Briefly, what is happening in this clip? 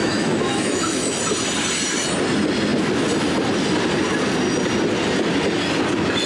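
Freight train cars rolling through a grade crossing: a steady rumble and clatter of steel wheels on the rails, with high, thin wheel squeal coming and going.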